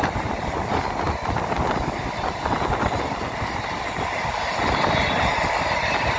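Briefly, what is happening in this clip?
Container wagons of a long intermodal freight train rolling past, their wheels rumbling and clattering steadily on the rails.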